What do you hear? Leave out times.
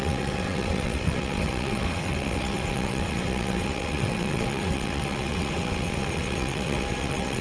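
Passenger train running.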